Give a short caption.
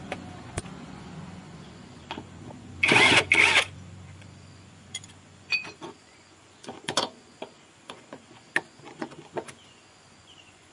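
Ratchet wrench clicking in short runs as the bolts holding the front shock absorber are worked loose, with small metallic clinks of tools between.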